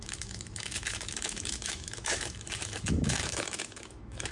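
Foil wrapper of a 2023 Panini Prizm football card pack being torn open and crinkled by hand: a rapid run of crackles and rips that eases off after about four seconds.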